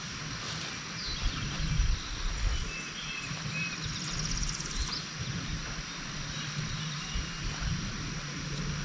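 Rural outdoor ambience: a steady high insect hum, with birds chirping now and then and a brief rapid high trill about three and a half seconds in, over a low wind rumble on the microphone.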